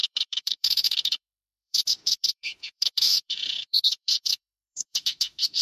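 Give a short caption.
Small songbird singing.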